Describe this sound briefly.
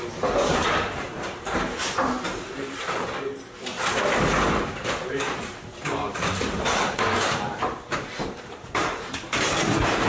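Indistinct voices mixed with repeated knocks, bangs and clatter as household junk and furniture are handled and moved.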